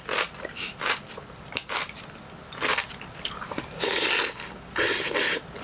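Close-up mouth sounds of a person eating a spoonful of rice, kimchi and hot beef-head soup: wet chewing and smacking, with two longer slurps a little past the middle.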